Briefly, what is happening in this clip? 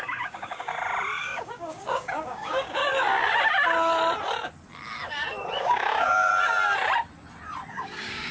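Amazon parrots calling: a string of squawks and short pitched calls, broken by brief pauses.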